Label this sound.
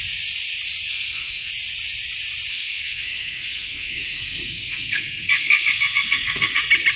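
bird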